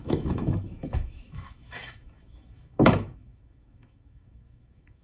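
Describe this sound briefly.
Rustling and light knocks as a plush hand puppet is handled against a plastic toy vanity.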